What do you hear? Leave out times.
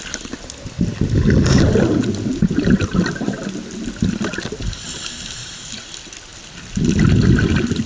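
Scuba breathing heard underwater.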